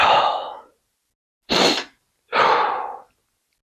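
A man's heavy, emotional breathing close to the microphone: a long sighing out-breath, a short sharp in-breath about two seconds in, then another sighing out-breath, as he pauses choked up.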